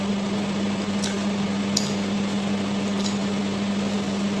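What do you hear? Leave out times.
Eating with the hands from a bowl: faint chewing and a few brief light clicks, over a steady low hum.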